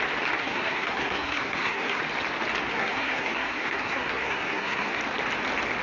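Audience applauding steadily, a dense, continuous clapping with no break.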